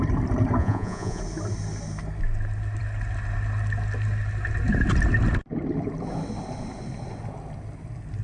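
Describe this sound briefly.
Underwater sound heard through a GoPro housing: a scuba diver's regulator breathing.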